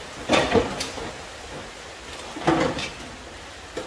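Handling knocks and scrapes of a loose car front wing (fender) panel being offered up to the car body for a test fit: two short bursts, about half a second in and again near three seconds in, with a small click between.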